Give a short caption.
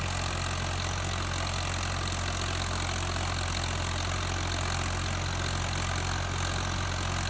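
Swaraj 855 tractor's three-cylinder diesel engine working under load at about 1600 rpm, pulling a 7 ft super seeder through straw stubble.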